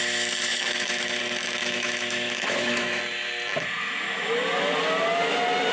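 TIG welding arc burning with the polarity reversed, torch on positive and ground on negative. The arc crackles throughout, a buzzing hum runs through the middle, and a rising whine comes in over the last couple of seconds. The arc is not welding properly: it spits spatter and balls the tungsten.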